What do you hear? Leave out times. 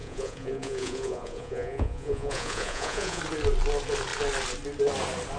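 Foil trading-card pack wrappers crinkling and being torn open, in several bursts of crackling rustle.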